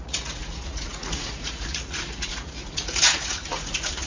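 Irregular light rustling, taps and clicks of things being handled at a table, with one louder rustle about two and a half seconds in, over a steady low hum.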